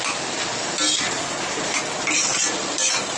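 A metal slotted spoon scraping and knocking against a kadai while stirring diced raw banana frying in oil, about eight irregular strokes, over a faint steady sizzle. The banana is cooking down on a low flame after a sprinkling of water.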